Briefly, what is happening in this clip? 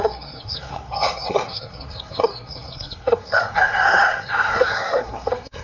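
Chicks peeping rapidly and continuously in short, high, falling notes while a mother hen clucks in short, low calls.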